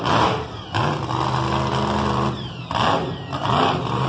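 Monster truck engine revving in repeated bursts of throttle as the truck drives across the dirt, its pitch rising with each rev.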